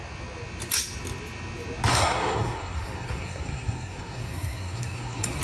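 Two gunshots on a shooting range. A short sharp crack comes about half a second in, then a louder report about one and a half seconds in that trails off in an echo.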